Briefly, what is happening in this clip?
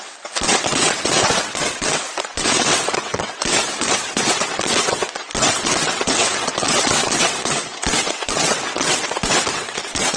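Fireworks display in full barrage.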